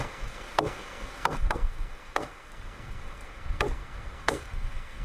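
Hatchet chopping into a wooden log: about seven sharp strikes at an uneven pace, with a longer gap in the middle.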